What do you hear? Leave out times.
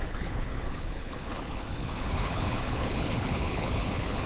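KTM 890 Adventure's parallel-twin engine running steadily as the motorcycle rides slowly along a gravel track, with wind noise on the microphone.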